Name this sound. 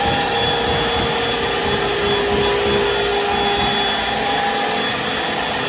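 machinery hum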